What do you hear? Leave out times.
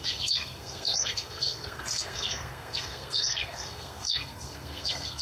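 Small birds chirping: short, high chirps in quick, irregular runs, over a faint low steady hum.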